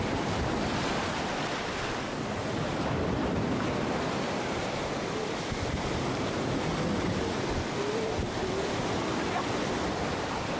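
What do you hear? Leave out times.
Small sea waves breaking and washing up on a sandy beach, a steady surf hiss that swells and eases, with wind buffeting the microphone.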